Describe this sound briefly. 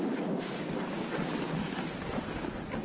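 Wind buffeting the microphone of a camera riding down a groomed snow run, over a steady hiss of sliding on snow. Several times the hiss swells into a harder scrape as edges bite the snow through turns.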